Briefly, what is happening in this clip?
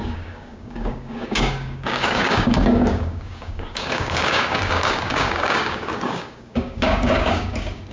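Air fryer basket being pulled out of its plastic housing with a few clunks and knocks, and the plastic bag of frozen fish sticks crinkling as it is handled.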